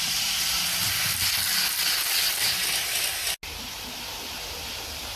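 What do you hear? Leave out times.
Rivarossi ETR 480 Pendolino model train running on the track: a steady hissing whir of its motor and wheels on the rails, getting louder as it comes closer. The sound is broken by three abrupt cuts.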